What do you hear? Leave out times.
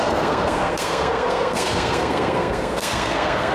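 Badminton rackets striking a shuttlecock in a rally.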